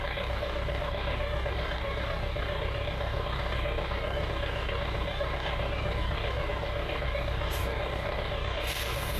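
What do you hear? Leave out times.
All-terrain vehicle's engine idling steadily.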